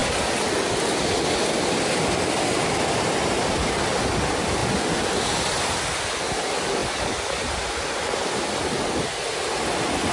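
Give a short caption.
Ocean surf washing steadily on the shore, with wind gusting on the microphone.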